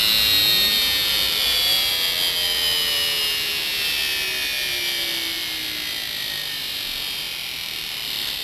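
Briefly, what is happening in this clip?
Welling universal brushed AC washing-machine motor, its field windings wired in series with the brushes for full speed, spinning at very high revs with no load.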